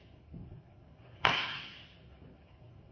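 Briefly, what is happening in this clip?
Baseball bat striking pitched balls.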